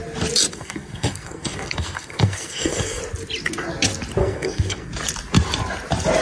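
Wet, open-mouthed chewing and lip smacking of rice and chicken curry, with irregular clicks and smacks, alongside fingers mixing rice on a steel plate.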